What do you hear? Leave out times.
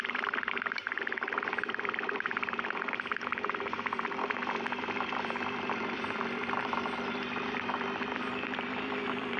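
Liquid in a drinking glass fizzing and sizzling around a ball held down in it with tin snips, in uneven surges of hiss.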